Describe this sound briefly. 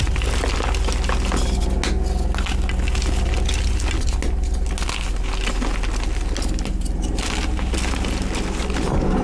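Blocks of gym chalk crunching and crumbling in irregular sharp cracks and crackles, over a steady low hum.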